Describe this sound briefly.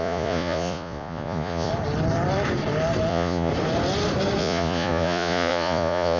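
Nissan S13 drift cars sliding in tandem, their engines revving up and down quickly and repeatedly as the throttle is worked through the slide, over the screech of tyres spinning and squealing on the asphalt.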